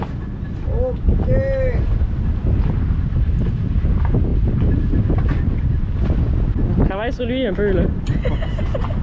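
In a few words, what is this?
wind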